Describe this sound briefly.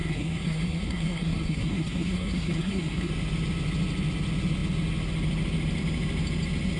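Robinson R66 turbine helicopter's engine and rotors running steadily in flight, heard from inside the cockpit as an even, unchanging drone with a hiss on top.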